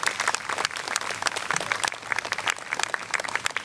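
A small audience applauding, many hands clapping in an irregular patter.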